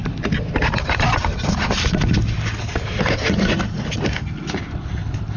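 Handling noise as a handheld camera is moved around among the engine-bay parts: irregular knocks, clicks and rustling over a low rumble, with the loudest knocks about two and three seconds in.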